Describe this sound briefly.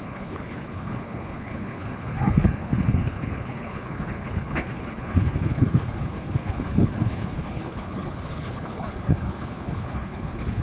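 Large buses' engines running and moving past in a busy terminal area.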